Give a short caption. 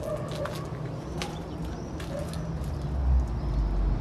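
Outdoor ambience of small birds chirping, with scattered sharp clicks.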